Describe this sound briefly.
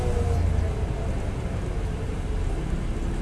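LiAZ-5292 city bus heard from inside as it slows to a stop.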